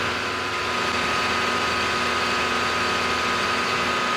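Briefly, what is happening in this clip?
Milling machine spindle running with an end mill cutting a recess into a metal block: a steady machine whine with several held tones over a hiss.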